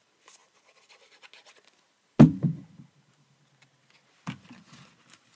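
Card being handled and pressed down onto a card blank on a craft mat: light paper scraping, then a dull thump about two and a half seconds in, a softer thump about two seconds later, and a few small clicks near the end.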